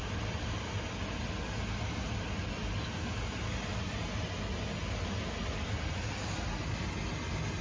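Steady low rumble inside the cabin of a Mitsubishi Outlander PHEV. A faint short beep sounds at the start and again about three seconds in as the touchscreen is pressed.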